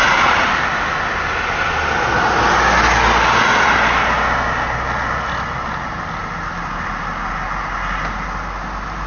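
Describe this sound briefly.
Road traffic on the adjacent road: three cars pass one after another, each a rush of sound that swells and fades, over a steady low traffic rumble.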